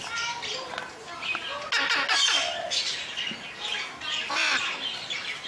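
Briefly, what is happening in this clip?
Male red-sided Eclectus parrot making a series of short vocal sounds.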